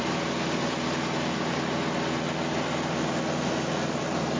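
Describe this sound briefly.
Luscombe light aircraft's piston engine and propeller droning steadily in level flight, heard inside the cabin with rushing air noise.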